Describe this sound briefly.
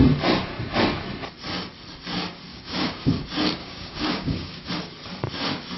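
Hand cross-cut saw sawing through a block of white foam.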